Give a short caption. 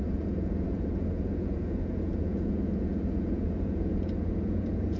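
Steady low rumble of a car's engine and tyres while driving along a paved road, heard from inside the cabin.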